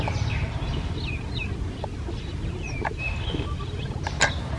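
Scattered short, high chirping animal calls over a steady low rumble, with a few sharp clicks in between.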